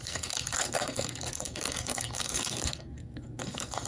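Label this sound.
card pack wrapper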